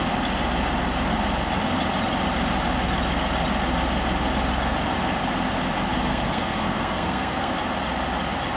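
Class 185 diesel multiple unit's Cummins diesel engines running steadily, a low, even engine hum with no rise or fall.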